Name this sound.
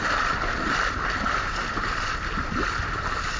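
water splashing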